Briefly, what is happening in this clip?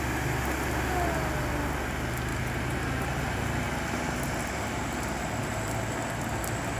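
Road traffic on a rain-soaked, flooding road.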